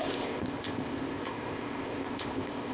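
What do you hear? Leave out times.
Scattered light clicks and taps, some in quick little clusters, with a few short rustling noises in between.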